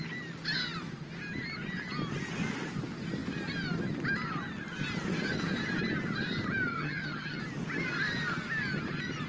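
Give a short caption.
A large flock of geese honking continuously, many overlapping calls at once.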